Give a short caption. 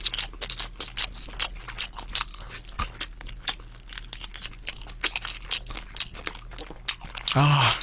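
Close-miked chewing of sauced Korean fried chicken: a long run of crisp crunches from the fried coating, with wet mouth sounds between bites.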